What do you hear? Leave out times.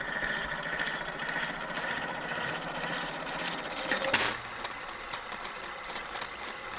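Homemade mousetrap car's gear train whirring steadily as the sprung trap's lever arm slowly unwinds the string from the drive axle and spins the CD wheels.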